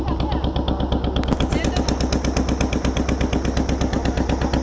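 Small boat engine running steadily with a rapid, even beat of about a dozen pulses a second over a low hum.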